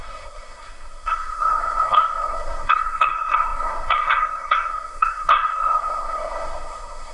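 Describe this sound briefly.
Wild turkeys calling, gobbling.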